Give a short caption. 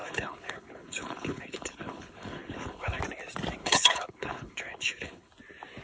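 A man whispering close to the microphone, with small clicks between the words.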